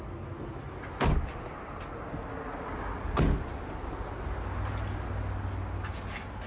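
Doors of a 2017 BMW i3 being shut, two solid thuds about two seconds apart.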